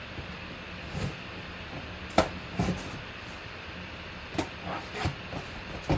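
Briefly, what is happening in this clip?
A cardboard box being opened by hand and its contents lifted out: scattered knocks, scrapes and rustles of cardboard.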